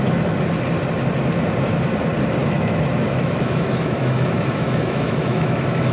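Dr12 diesel locomotive heard from inside its cab while under way: the engine's steady low drone with running noise of the train on the track.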